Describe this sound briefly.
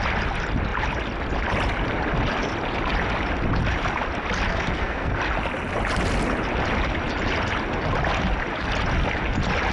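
Sea water sloshing and splashing right at the microphone as swimmers do front crawl through choppy water, with irregular slaps of arm strokes entering the water.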